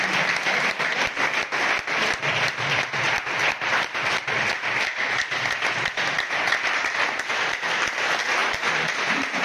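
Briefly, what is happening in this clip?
Audience applauding: many hands clapping steadily and densely throughout.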